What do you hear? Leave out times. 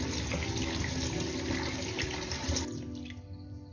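Tap water running into a stainless steel bowl of raw mutton pieces and splashing over them as the meat is washed by hand.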